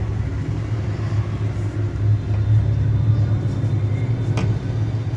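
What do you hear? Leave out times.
Steady low hum.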